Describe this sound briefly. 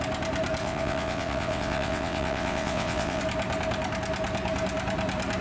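Antique John Deere two-cylinder tractor engine running under load as it drags a weight-transfer sled.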